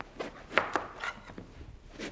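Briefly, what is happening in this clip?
Knife cutting an eggplant on a plastic cutting board.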